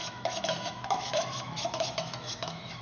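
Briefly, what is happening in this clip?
A metal spoon scraping and clinking against the inside of an opened tin of sweetened condensed milk, scraping the tin clean. It is a quick, uneven run of scrapes and taps, with a couple of brief pauses.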